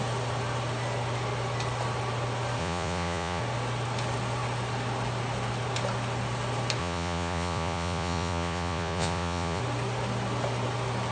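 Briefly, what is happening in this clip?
Stir-frying bitter gourd and egg in a frying pan: faint sizzling with a few light clicks of a wooden spatula against the pan, over a steady low hum.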